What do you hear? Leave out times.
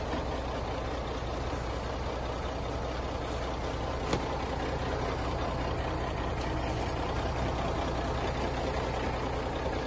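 Heavy truck engine idling steadily.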